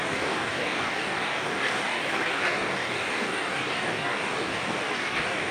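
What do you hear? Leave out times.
A fast-flowing, swollen river rushing past, a steady even noise of running water.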